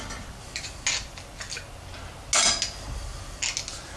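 Small metal parts clinking lightly as they are handled and set down on a workbench, with one louder metallic knock about two and a half seconds in.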